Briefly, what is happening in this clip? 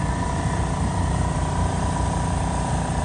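Steady vehicle engine noise with a hiss over it.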